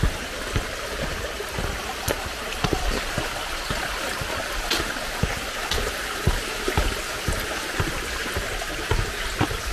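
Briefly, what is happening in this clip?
Water running in a small stone-lined mountain stream, a steady even hiss.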